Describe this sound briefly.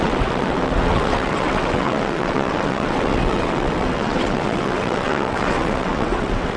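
Sea water lapping and splashing around a sea kayak on small waves.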